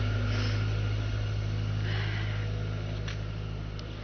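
Steady low engine hum of road traffic, easing slightly toward the end.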